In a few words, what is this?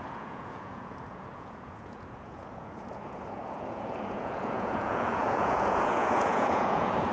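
car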